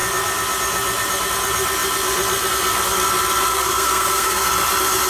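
KitchenAid stand mixer running steadily on its lowest speed, its motor giving a hum with a steady higher whine as the beater turns through donut batter.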